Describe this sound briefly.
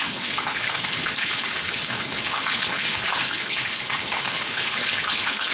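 Heavy rain falling on a tin roof, a dense steady patter of many small drop hits, with water pouring off the roof edge.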